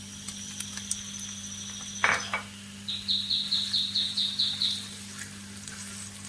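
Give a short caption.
Minced chicken and diced onions sizzling in a frying pan over medium heat while a plastic spatula stirs and scrapes them.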